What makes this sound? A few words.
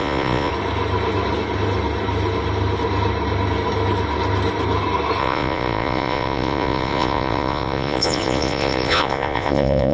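drill press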